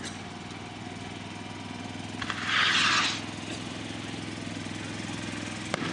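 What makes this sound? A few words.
firework rocket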